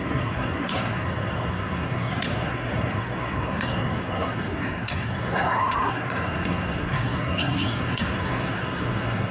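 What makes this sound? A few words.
shuttlecock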